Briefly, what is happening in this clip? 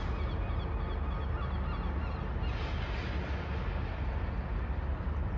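Steady outdoor city background noise with a low rumble.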